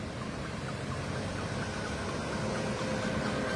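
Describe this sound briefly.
A motorcade of police motorcycles, a minibus and pickup trucks driving past on a wet road: engines running and tyres hissing on the wet surface.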